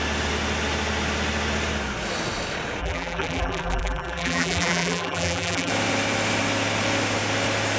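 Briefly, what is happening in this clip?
Cat 740 articulated dump truck's diesel engine idling.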